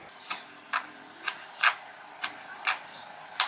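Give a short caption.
A kitchen knife slicing kinnow orange peel into thin strips, the blade clicking against a plastic cutting board with each cut.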